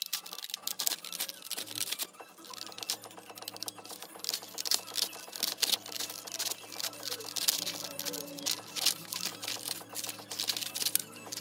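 Scissors cutting printed paper templates: a faint, quick run of crisp snips and small clicks from the blades closing through paper, with the rustle of sheets being handled.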